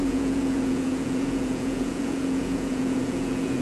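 A steady machine hum with one constant low-pitched tone over an even noise, without distinct knocks or clicks.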